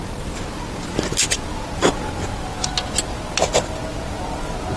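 A few faint, sharp clicks and taps from wires, a small switch and a motor terminal being handled during hand soldering, the loudest about two seconds in, over quiet room tone.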